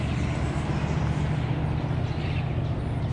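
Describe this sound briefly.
Outdoor ambience.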